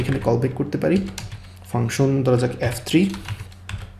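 Typing on a computer keyboard: a scattered run of key clicks as a line of code is entered.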